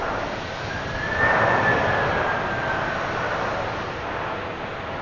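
Boeing 767-300ER airliner's jet engines during its landing roll: a loud rushing noise with a whine, both swelling to a peak about a second in and then slowly easing off.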